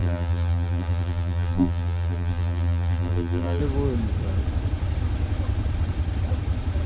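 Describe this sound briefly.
Steady low rumble of a Honda NC750X motorcycle riding slowly, engine and wind noise on an on-bike camera microphone.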